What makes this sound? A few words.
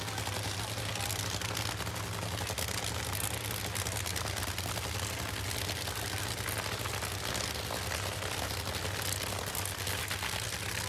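race car engine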